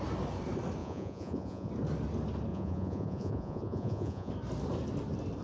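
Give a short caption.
Interior rumble of a 2017 Hyundai New Super Aerocity high-floor city bus driving, heard from the front of the cabin: a steady low engine and road drone with small knocks.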